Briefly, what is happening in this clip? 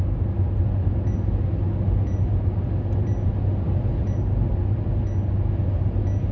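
Car engine and tyre rumble heard from inside the cabin at open-road speed, steady and low.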